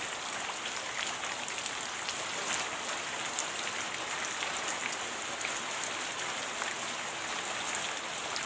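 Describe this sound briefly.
Steady rain: an even hiss of falling rain dotted with countless small drop ticks, unchanging throughout.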